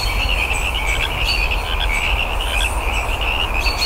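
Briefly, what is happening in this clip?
A chorus of frogs calling steadily and densely, with scattered short bird chirps above it.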